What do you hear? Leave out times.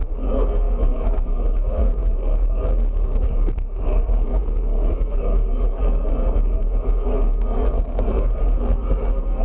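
Steady loud wind rumble on a bicycle-mounted camera's microphone while riding a road bike.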